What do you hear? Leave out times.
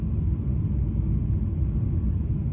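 Steady low rumble of engine and airflow noise inside the cabin of a Boeing 777-300ER with GE90 engines, heard from a window seat beside the wing while the aircraft descends on approach with flaps extended.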